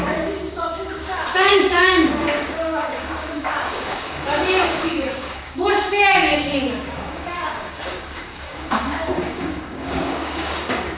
Rádio Zero, IST, Lisboa... shoveling water after the flood
Shovelling water out of the area where Rádio Zero new studios will be, after a big day of rain has siped inside the building.
Olympus LS-5